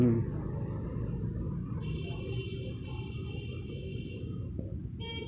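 A horn sounding over a steady low rumble: one held note from about one and a half seconds in, then short repeated honks near the end.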